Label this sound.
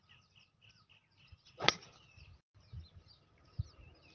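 golf driver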